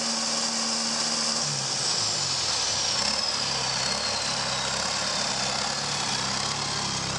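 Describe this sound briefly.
John Deere 4276 four-cylinder turbo diesel engine on a run stand, running.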